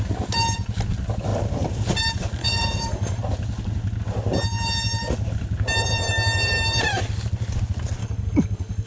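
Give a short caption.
Dirt bike engine running steadily with a low, even pulse.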